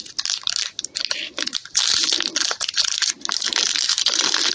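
Foil wrapper of a hockey card pack being torn open and crinkled between the fingers: scattered small crackles at first, then denser, louder crinkling from about two seconds in.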